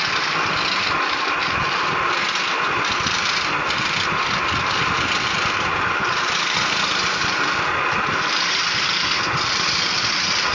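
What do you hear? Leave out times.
Electric scroll saw running steadily, its thin blade cutting through a carved wooden plate.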